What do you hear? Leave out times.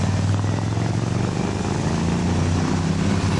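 Motorcycle engines passing through a hairpin bend one after another, the pitch rising and falling as they rev.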